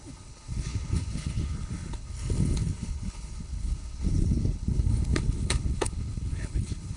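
Wind buffeting the microphone: a low, uneven rumble, with a few short sharp clicks near the start and three more a little after five and a half seconds in.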